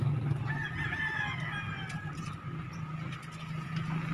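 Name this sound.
rooster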